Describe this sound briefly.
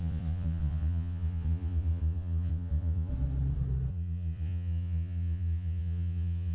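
Classic American muscle cars driving slowly past one after another, their engines and exhausts making a loud, continuous deep rumble that shifts as each car goes by.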